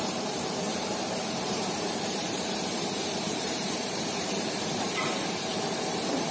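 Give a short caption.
Busy restaurant cooking line: gas burners running on high flame and oil sizzling in a karahi and a deep-fry wok, a steady hissing rush. A few sharp metal clinks, like a spatula against the pan, cut through it.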